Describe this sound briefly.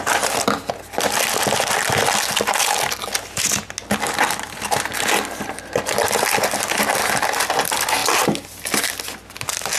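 Foil-wrapped trading-card packs and wrapping crinkling and rustling in irregular handfuls as a hobby box is opened and its packs are lifted out and stacked.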